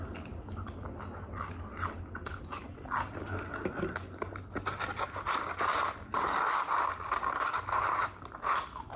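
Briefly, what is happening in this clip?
Close-up chewing and crunching of fried onion rings and fries, with irregular wet mouth and lip sounds.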